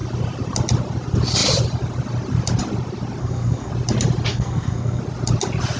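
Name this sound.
computer mouse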